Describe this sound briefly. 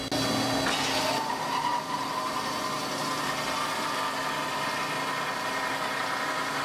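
CNC band saw blade running and cutting down through a rectangular steel tube, with coolant spraying on the cut.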